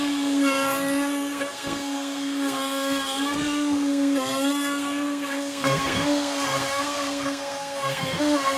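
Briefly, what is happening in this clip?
A few knocks and clicks.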